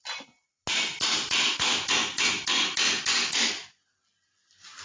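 Rapid chopping on a cutting board, about ten quick, even strokes of a knife or cleaver in three seconds, with a softer single knock before and after.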